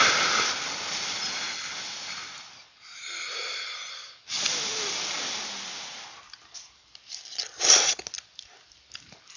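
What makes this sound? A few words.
eating noodles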